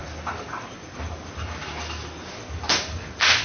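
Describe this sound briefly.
Dog eating dry cat food from a bowl.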